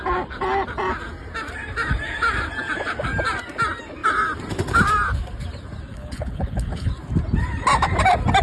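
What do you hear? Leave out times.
Many gamefowl roosters crowing and clucking at once, their calls overlapping.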